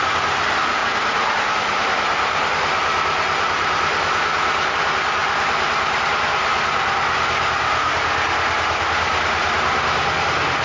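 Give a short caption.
Suzuki Boulevard C50's 805 cc V-twin engine idling steadily.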